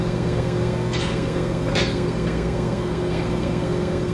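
A steady low electrical hum, with two faint clicks about one and two seconds in.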